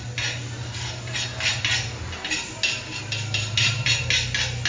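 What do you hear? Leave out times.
A spoon scraping and knocking against a wooden chopping board to push chopped ingredients into a frying pan: a quick run of clicks and scrapes. A steady low hum runs underneath.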